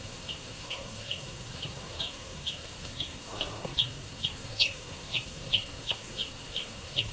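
Baby showgirl silkie chick peeping: a steady run of short, high, falling peeps, about two a second, faint.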